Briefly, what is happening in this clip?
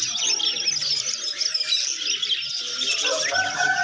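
Many caged birds chirping and twittering at once: a dense, unbroken high chatter.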